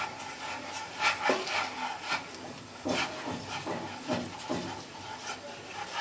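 Palms rubbing and rolling dampened couscous semolina across a tray, a grainy rasping scrape with each stroke, as the semolina is worked into berkoukes pellets. The strokes come irregularly, a few every second.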